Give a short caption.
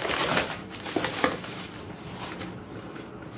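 Salt crunching and rustling under hands as it is rubbed and packed over a slab of raw beef in a plastic container, with more salt poured in from a cardboard carton. There is a gritty patter of fine ticks.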